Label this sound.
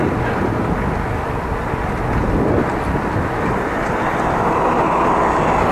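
bicycle ride noise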